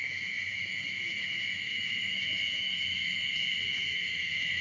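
Steady night chorus of insects, crickets trilling continuously in a high, even drone, over a low rumble.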